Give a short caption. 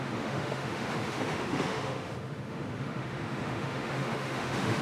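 Small ocean waves breaking and washing in over a rocky shore and shallow reef shelf: a continuous hiss of surf that swells and eases, with about five louder surges as waves break.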